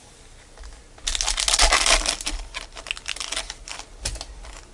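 Foil wrapper of a Panini Select football card pack crinkling and tearing as it is opened by hand. It starts sharply a little over a second in with the loudest burst, then goes on as lighter, irregular crinkles.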